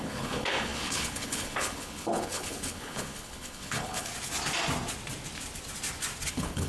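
Paintbrush strokes and dabs of thick paint on paper: quick scratchy swishes and small taps, several a second, the sharpest less than a second in.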